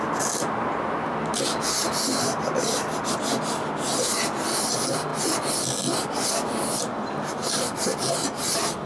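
Veritas small router plane scraping wood out of the bottom of a dado in short, irregular strokes. The plane is still set up for bullnose work rather than for routing.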